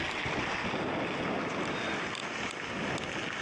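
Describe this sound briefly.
Steady rushing noise of wind on the camcorder microphone, with scattered faint clicks.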